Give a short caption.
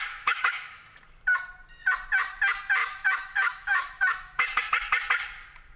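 Wild turkey gobbling.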